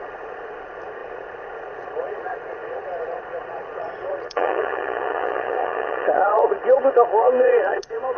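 Yaesu FT-710 HF transceiver receiving a single-sideband voice on 40 m (7.145 MHz LSB) through its speaker: band-noise hiss with a distant station talking. About halfway there is a click as the antenna is switched to the JPC-12, and the hiss and voice grow louder. Near the end another click switches back to the loop-on-ground antenna.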